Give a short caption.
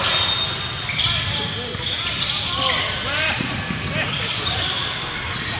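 Basketball game in a large echoing gym: a ball bouncing and being dribbled on the hardwood court, sneakers squeaking, and players and spectators talking in the background.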